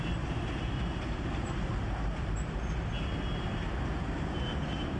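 Steady city traffic rumble, dense and unbroken, with a few faint brief high tones over it.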